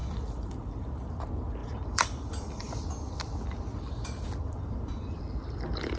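Aluminium Pepsi can opened with a single sharp pop of the ring-pull about two seconds in, followed by a couple of seconds of faint fizzing with small ticks. Near the end come a few soft drinking sounds as he sips from the can.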